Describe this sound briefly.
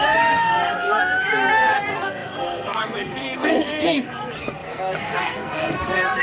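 Spectators and players calling out across a baseball field, several voices overlapping, some high-pitched and drawn out.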